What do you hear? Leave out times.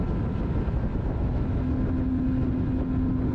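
A Mercury outboard motor runs a small fishing boat at speed, with heavy wind rushing over the microphone.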